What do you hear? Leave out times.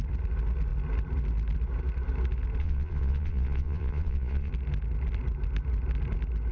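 Wind rushing over the microphone of a camera riding on a road bike during a fast downhill descent: a loud, steady low rumble with road noise underneath and a few light ticks.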